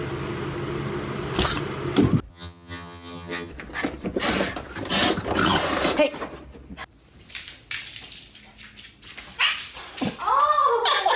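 A dog whimpering and yipping in short separate sounds, with a few sudden knocks; near the end come several rising-and-falling whines.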